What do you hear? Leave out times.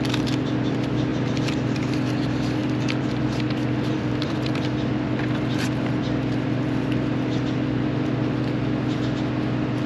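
Steady machine hum, with the faint crinkle and small clicks of foil ducting tape being peeled and pressed on by hand.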